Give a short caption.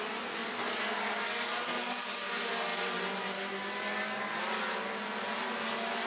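Pure Pony dirt-track race cars with four-cylinder, Pinto-style engines running laps.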